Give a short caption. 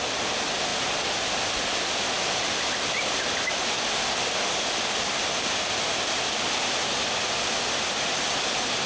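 A small waterfall cascading over rocks into a stream pool, making a steady, even rush of water. A few clusters of brief high-pitched chirps come through it now and then.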